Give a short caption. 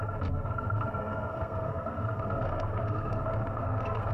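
Drift trike rolling over asphalt, a steady rough rumbling drone from the wheels on the road.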